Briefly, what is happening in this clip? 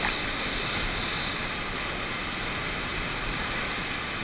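Steady rushing of whitewater from a river standing wave, heard close up from a camera on the surfboard.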